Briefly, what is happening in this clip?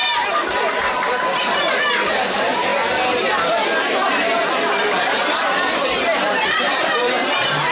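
Loud crowd chatter in a hall: many voices talking over one another at once, with no single speaker standing out.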